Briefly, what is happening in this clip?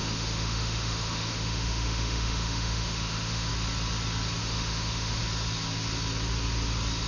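Electric bench grinder running steadily with a soft wire wheel, an old wooden knife handle held lightly against the spinning wheel to brush it clean.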